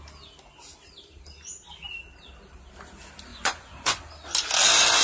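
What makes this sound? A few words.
wood lathe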